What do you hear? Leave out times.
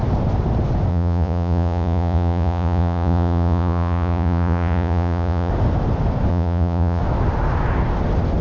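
Steady road and wind noise from a moving car.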